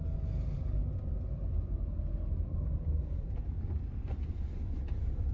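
Motorhome driving slowly: a steady, low rumble of engine and road noise, with a faint engine tone above it.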